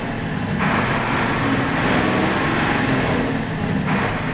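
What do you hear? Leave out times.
Mercedes-Benz OF 1721 bus's six-cylinder turbodiesel engine running under way, its note rising and falling repeatedly with the throttle and gear changes.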